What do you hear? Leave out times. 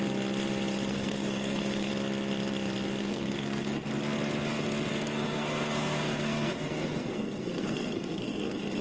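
Small gas engine of a model aircraft running steadily.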